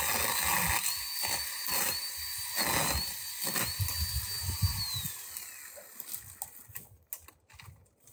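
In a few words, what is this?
pole saw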